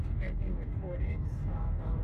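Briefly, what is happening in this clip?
Steady low road and engine rumble inside a moving car's cabin, with a voice talking over it at times.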